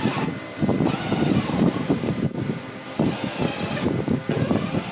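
Cordless drill-driver driving screws into a plywood frame. The motor whines in short runs of under a second to about a second, stopping and starting about four times, with a rough grinding of the bit and screw in the wood underneath.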